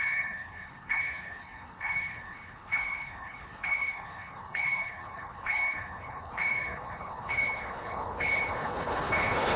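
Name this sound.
crossing bell, train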